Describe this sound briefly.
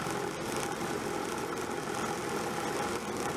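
Cessna 172's piston engine and propeller running loud in the cockpit.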